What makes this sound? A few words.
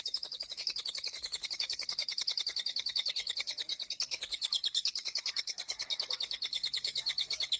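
songbird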